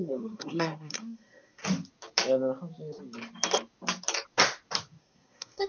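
Indistinct talking from young children in a video call, in short broken phrases.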